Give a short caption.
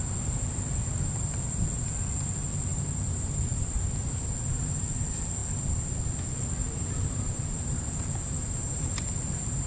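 A steady, high-pitched insect drone of crickets or cicadas, unbroken throughout, over a low rumble of background noise with a few faint clicks.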